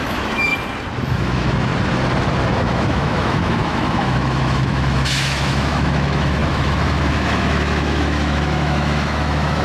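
A diesel double-decker bus engine pulls past, growing stronger and steady from about four seconds in. A short hiss of air from the bus's air brakes comes about five seconds in.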